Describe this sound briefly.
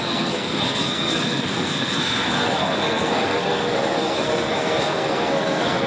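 Breguet Alizé's Rolls-Royce Dart turboprop running on the carrier catapult: a steady engine noise with a high whine.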